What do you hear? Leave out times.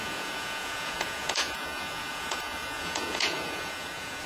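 A few faint, sparse clicks from hands handling a Hitec Eclipse 7 radio-control transmitter.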